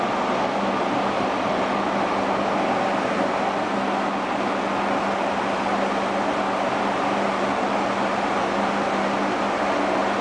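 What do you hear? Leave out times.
Steady machinery drone aboard a container ship: a constant low hum under a loud, even rush of noise, with no change throughout.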